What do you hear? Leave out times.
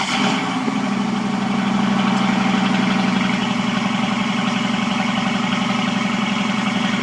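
A few clicks.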